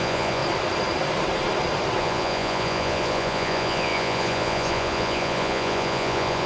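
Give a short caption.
Steady rushing outdoor noise at an even level.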